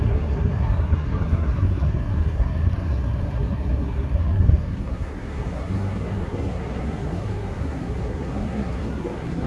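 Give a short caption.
Steady low rumble of street traffic and idling vehicle engines.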